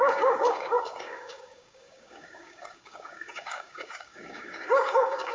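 A dog whimpering in a quick string of short, rising-and-falling yelps, then a second, shorter string about four and a half seconds in.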